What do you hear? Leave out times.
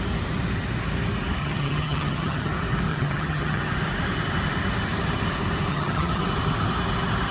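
Distant Airbus A330 jet engines (Rolls-Royce Trent 700) running on the runway: a steady low rumble with a faint high whine.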